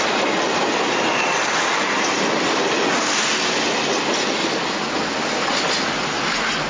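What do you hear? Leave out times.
Diesel multiple-unit train passing close over a steel girder bridge, its wheels clattering over the rail joints in a steady run of clicks.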